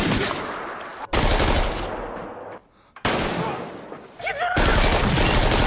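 Several sharp pistol gunshots from a film soundtrack, each starting suddenly and ringing on for about a second. A man gives a short yelp about four and a half seconds in.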